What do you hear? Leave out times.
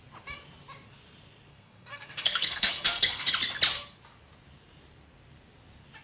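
Caged zebra finches calling.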